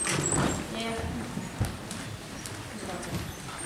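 A few sharp knocks, the loudest about half a second in, over quiet murmuring voices in a hall.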